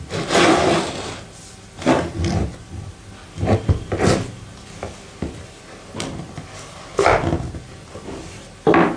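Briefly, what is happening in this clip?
Phone unboxing handling noises: a cardboard box and its packaging being slid, opened and set down, giving scattered sharp taps and knocks with a few longer rubbing, sliding sounds.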